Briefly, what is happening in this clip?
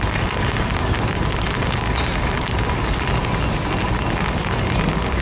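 Outdoor backyard ambience.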